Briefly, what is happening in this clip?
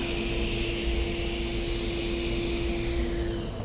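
Felder table saw running a 250 mm, 60-tooth crosscut blade, with a steady motor hum, as it crosscuts a piece of ash, which it cuts easily.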